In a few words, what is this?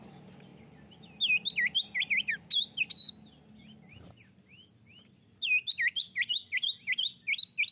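common iora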